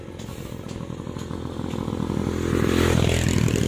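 A motor scooter approaching and passing close by, its small engine getting steadily louder to a peak about three seconds in.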